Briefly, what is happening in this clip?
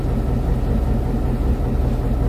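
Fishing boat's engine running steadily with an even hum.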